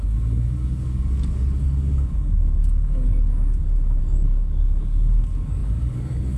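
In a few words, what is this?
car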